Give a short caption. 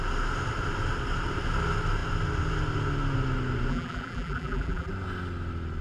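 Motorcycle engine running while riding along at speed.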